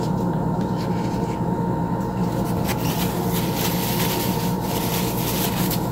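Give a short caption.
Steady low hum with faint scratchy rustling over it.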